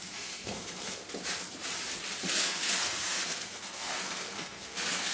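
Wrapping paper being ripped and torn off a large cardboard box: a continuous paper rustling with repeated rips, loudest about two and a half seconds in and again near the end.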